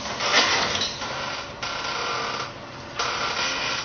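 Handling noise as the stainless steel camera head is screwed onto the threaded end of a sewer inspection camera's push cable: a rustle about half a second in, then three short stretches of scraping as the head is turned.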